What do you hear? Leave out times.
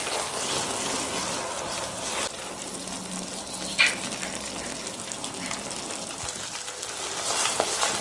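Thick white sauce sizzling and bubbling in a hot pan as a silicone whisk stirs it, with many small pops and scraping clicks.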